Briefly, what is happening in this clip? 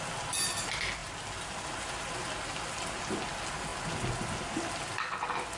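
Diced potato and carrot sizzling steadily in a wok over a gas flame, cooking in a little added water.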